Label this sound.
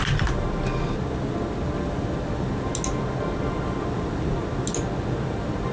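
computer keyboard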